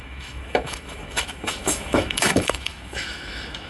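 Scattered light clicks and knocks from a key being worked in a van's key-operated bonnet lock, with a short cluster of them about two and a half seconds in.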